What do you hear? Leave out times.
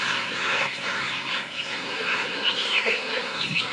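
King penguin colony calling: many overlapping warbling, trumpeting calls that waver up and down in pitch.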